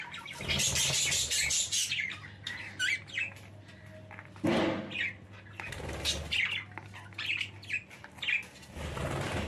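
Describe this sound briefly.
Budgerigars chirping in short, scattered calls, with wing flapping.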